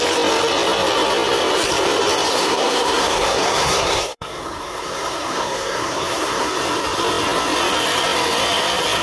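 Electric motor and gearbox of a 1/10-scale RC rock crawler whining steadily as it drives. The sound cuts out abruptly about halfway through, then comes back quieter and gradually builds again.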